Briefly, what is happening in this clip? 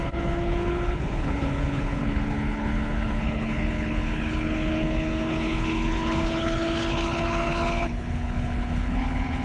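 Nissan 350Z's 3.5-litre V6 pulling hard from a roll, its pitch climbing and falling back at each of several upshifts, heard from inside the car.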